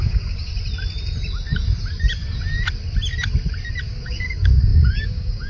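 Adult red-cockaded woodpeckers calling: a run of short, rising chirps, two or three a second, over a steady high insect drone.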